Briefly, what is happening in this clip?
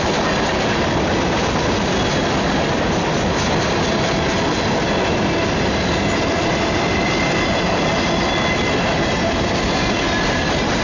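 Freight cars of a mixed freight train (covered hoppers and boxcars) rolling past close by. A steady, loud rumble of steel wheels on rail, with clatter and thin squealing tones from the wheels.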